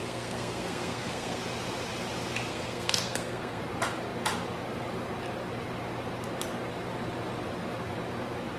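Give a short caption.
Steady low hum of laboratory room noise, with a few sharp, light clicks of plastic labware being handled during pipetting.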